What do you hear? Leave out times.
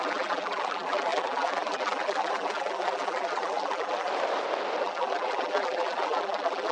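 Steady rushing noise on the deck of a moving sightseeing boat: wind on the microphone mixed with water rushing along the hull, with no engine note standing out.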